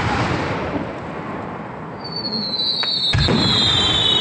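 Aerial fireworks going off: the fading echo of a loud burst, then a high whistle falling slowly in pitch from about two seconds in, cut across by two sharp bangs in quick succession about three and a half seconds in.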